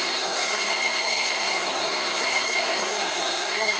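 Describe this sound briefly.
Gas forge running with a steady rushing hiss.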